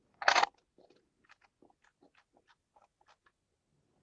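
Scissors cutting brown paper: a louder crunch of paper about half a second in, then a quick run of faint snips as the blades work around the shape.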